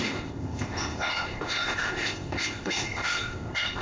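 Knife blade tapping and scraping against a flexible plastic cutting board, knocking chopped mint off it, with a few light clinks of metal on the platter. It comes as a string of short strokes, about two or three a second.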